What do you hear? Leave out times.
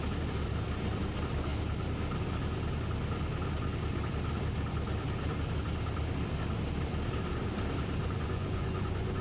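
Motorglider's engine and propeller droning steadily, heard inside the cockpit during the descent in the landing pattern with the landing gear down.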